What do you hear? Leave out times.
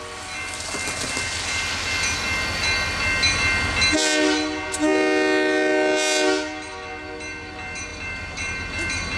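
A diesel locomotive's multi-note air horn blows a series of long blasts for a grade crossing as the train approaches.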